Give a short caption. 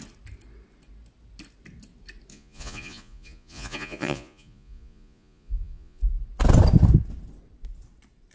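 European goldfinch bathing in a shallow stainless-steel dish: several short bursts of splashing as it flutters and dips in the water.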